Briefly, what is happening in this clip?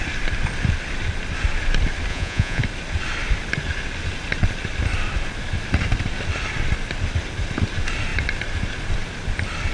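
Mountain bike rolling along a dirt and gravel trail: tyres crunching with irregular low thumps and rattles over bumps, over a steady hiss of rolling and wind noise.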